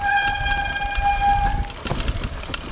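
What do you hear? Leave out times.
Mountain bike's wet disc brakes squealing on a steep rocky descent.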